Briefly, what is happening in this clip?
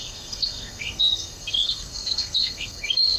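Wild songbirds singing and chirping in woodland: groups of short, high chirps and trills with quieter pauses between them, over a faint steady high hiss.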